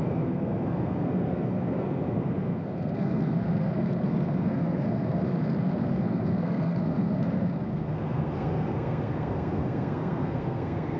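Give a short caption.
Steady roar of engines and airflow inside the economy cabin of a Boeing 767-400 in flight.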